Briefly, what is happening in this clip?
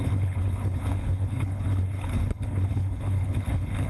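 Loud, steady low rumble of wind buffeting and ride vibration picked up by a bicycle's seat-post-mounted GoPro Hero 2 while riding, with a few short knocks as the wheels cross bumps and joints in the path.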